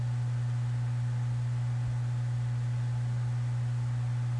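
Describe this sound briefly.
Steady low-pitched hum with a faint hiss behind it, unchanging throughout.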